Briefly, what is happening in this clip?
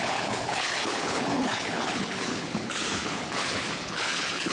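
Hockey play: skates scraping and swishing, with stick and puck clacks and dull thuds one after another throughout.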